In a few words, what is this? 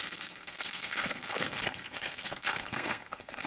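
card packet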